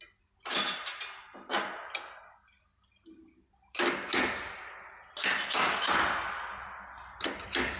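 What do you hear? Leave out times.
Sharp metal clicks and knocks from a chain link fence weaving machine's steel hook bar and fittings being handled and adjusted.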